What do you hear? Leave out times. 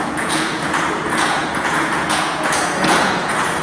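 Table tennis balls clicking off bats and tables during rallies: a fast, uneven run of sharp clicks.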